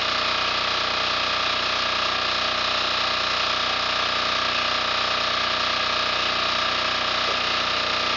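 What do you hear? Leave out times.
A 10 hp KOOP single-cylinder diesel engine running steadily, driving the log splitter's two-stage hydraulic pump, with the creak and crack of logs being split on the beam.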